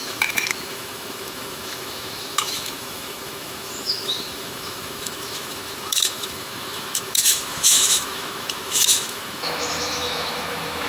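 Flat metal spatula scraping and clinking in a small metal pan of green coffee beans, with the beans rattling: a handful of short, sharp scrapes, most of them between about five and a half and nine and a half seconds in. Near the end a faint steady hiss with a low hum takes over.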